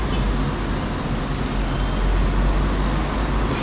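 Steady low road and engine rumble inside the cabin of a moving taxi, heard from within the car while it drives in traffic.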